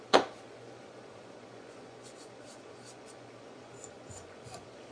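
A single sharp click about half a second in, then faint rubbing and light ticks as the oil bottle and fine sharpening stone are handled.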